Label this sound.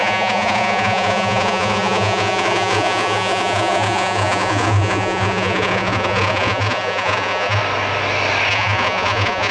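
jet engine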